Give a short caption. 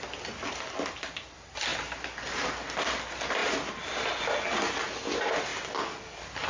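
Rifle and load-bearing gear being handled and moved about.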